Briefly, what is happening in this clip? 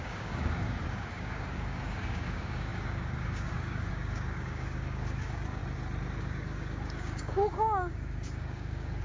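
Station wagon's engine running at low speed, pulling a loaded car trailer close by. It is a low, steady hum that grows louder.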